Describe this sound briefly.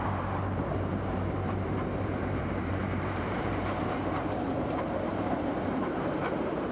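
Tatra tram running on street track.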